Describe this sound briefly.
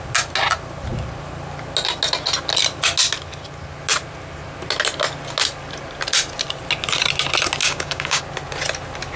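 Hands taking an Omron HV-F128 low-frequency therapy unit and its pads out of a clear plastic packaging tray: scattered plastic clicks, knocks and rustling.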